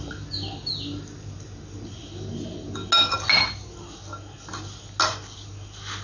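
A metal spoon clinking against a glass bowl while ivy gourd slices coated in a dry flour and spice mix are tossed. Two clinks come close together about halfway through, a third a couple of seconds later, with faint stirring between.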